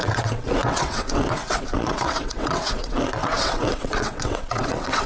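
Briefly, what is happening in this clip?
Crunching and biting through mouthfuls of frozen shaved ice in quick, crackly chews, with a metal spoon scraping the glass dish as more is scooped.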